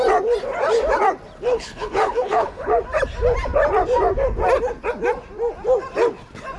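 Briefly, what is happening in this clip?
A pack of dogs barking and yapping over one another, the calls coming thick and fast without a break.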